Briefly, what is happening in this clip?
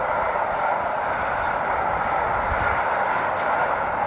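Freight train of box wagons rolling steadily past: a continuous rumbling rush of steel wheels on rail, with a faint irregular clatter as the wagons go by.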